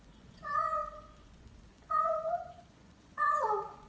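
A young cat meowing three times, about a second apart, each call about half a second long; the last one drops in pitch at its end.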